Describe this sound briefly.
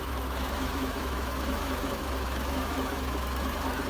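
Nissan RF10 V10 marine diesel running steadily, heard up close.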